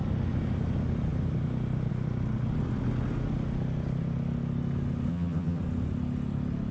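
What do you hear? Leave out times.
Motorcycle engine running at a steady pitch while riding in slow traffic.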